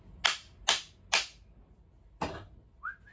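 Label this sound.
axe handle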